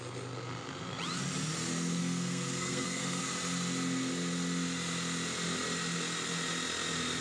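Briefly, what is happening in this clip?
Electric hand drill boring through a steel square tube, with a bit resharpened on a cheap drill bit sharpener.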